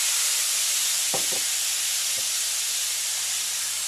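Water poured into semolina roasted in hot ghee in a kadai, hissing and sizzling hard as it turns to steam, the hiss slowly dying down. Two or three brief knocks of the wooden spatula against the pan come just past the middle.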